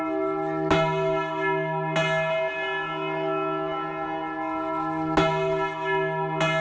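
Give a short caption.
A large church bell swung full circle by hand (a volteo).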